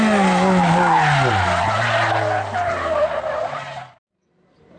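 Race car engine with tyre-skid noise, its engine note falling steadily in pitch over about two seconds and then holding low, cutting off suddenly about four seconds in. After a brief silence, a rally car's engine fades in as it approaches.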